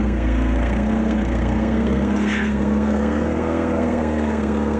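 Mini pulling tractor's motorcycle engine running steadily at low revs, its pitch lifting slightly and settling back a little past the middle.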